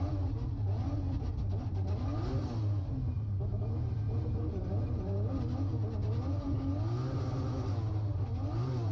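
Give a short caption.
Toyota 2JZ straight-six engine of a drift-built GT86 revving up and down again and again.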